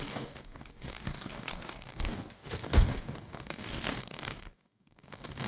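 Clear plastic wrapping on a magazine crinkling and crackling as it is handled and opened, with many sharp crackles. The sound cuts out briefly about five seconds in.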